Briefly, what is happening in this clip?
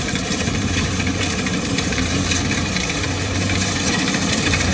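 Kubota DC70 rice combine harvester running under load as it cuts and threshes, its diesel engine and machinery making a loud steady drone with a pulsing low hum.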